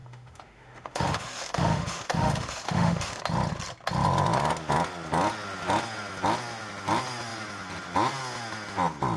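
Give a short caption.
Two-stroke engine of an old Poulan chainsaw being pull-started on a few drops of fuel primed into the carburetor.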